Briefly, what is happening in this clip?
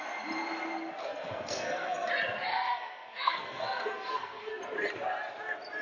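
Basketball game sound in a gym: a ball bouncing on the hardwood court amid a steady din of spectators' voices and shouts, echoing in the large hall.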